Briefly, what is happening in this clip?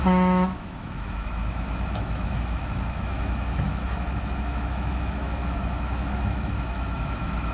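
Heavy diesel earthmoving machinery running steadily under load.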